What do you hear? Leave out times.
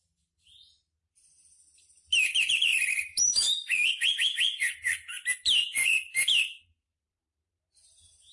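Orange-headed thrush singing loud, fast phrases of whistled glides mixed with rasping notes, in three bursts.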